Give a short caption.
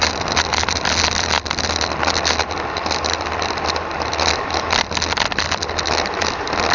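Road bike riding in a group on tarmac: steady wind and road rush on the bike-mounted camera's microphone, with a constant low hum and frequent small knocks from bumps in the road.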